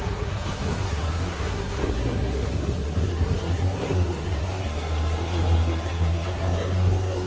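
A vehicle engine idling: a steady low rumble.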